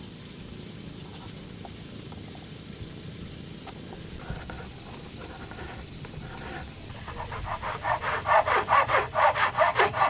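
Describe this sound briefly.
Handsaw cutting through a piece of timber: two spells of quick, rhythmic strokes.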